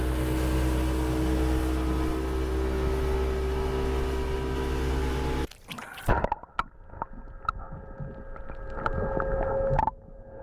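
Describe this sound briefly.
Motorboat engine speeding up.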